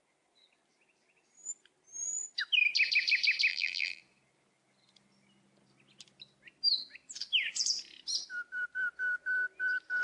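A small bird singing in two phrases. The first is a fast trill about two and a half seconds in. The second starts about six and a half seconds in with varied chirps, runs into a series of about eight even whistled notes, and ends in another fast trill near the end.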